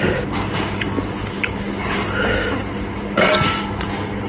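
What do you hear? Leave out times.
Metal spoon clinking and scraping against a bowl of vegetable soup while eating, in scattered short clinks, a few of them ringing briefly.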